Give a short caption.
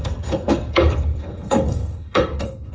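Metal clicks and clunks from working a hydraulic shop press and handling a two-stroke crankshaft's pin and web under its ram, just after the crank pin has been pressed out.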